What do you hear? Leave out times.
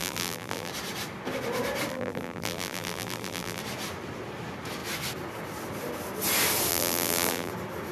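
Hand-rubbing and smoothing of an unfired cast ceramic sanitaryware piece: a run of quick scraping strokes over the clay surface.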